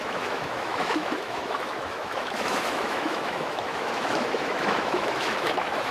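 Gentle sea waves washing and splashing over shallows, a steady wash that fades in at the start and dies away near the end.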